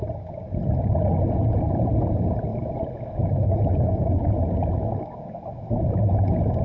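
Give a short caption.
Muffled underwater noise heard through a camera's underwater housing.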